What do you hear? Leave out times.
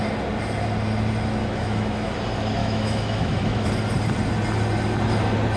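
Manchester Metrolink M5000 tram running along street track toward and past.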